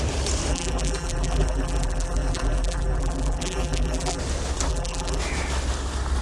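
Fishing boat's engine running steadily, with a rushing wash of water as the razor-clam dredge's hose jets pumped water into the sea while the dredge is paid out over the side.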